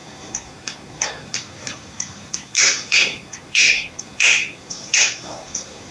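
A series of sharp snapping clicks: a few faint ones at first, then five loud ones about half a second apart in the middle, fading to a couple of faint ones.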